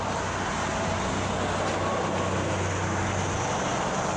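A steady low engine hum, as of a vehicle running or idling, over steady road-traffic noise.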